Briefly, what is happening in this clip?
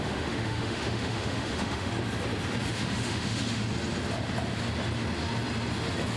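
Freight train of covered hopper cars rolling past close by: steel wheels running on the rails in a loud, steady rumble.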